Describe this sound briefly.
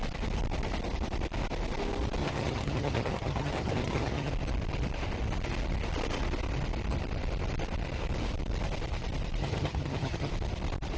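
Passenger train running at speed, heard from outside a carriage window: a steady rushing rumble with heavy wind on the microphone.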